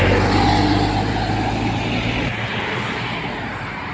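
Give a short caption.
Road traffic: cars passing steadily on a multi-lane road.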